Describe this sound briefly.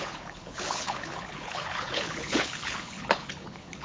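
Pool brush on a telescopic pole swept through pool water, sloshing and splashing in several bursts.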